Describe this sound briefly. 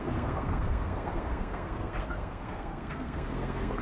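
Street ambience: a steady low rumble of road traffic, with a few faint clicks.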